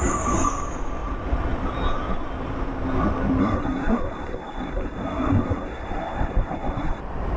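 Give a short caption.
Wind and road noise from a moving motorcycle, rushing steadily over the action-camera microphone.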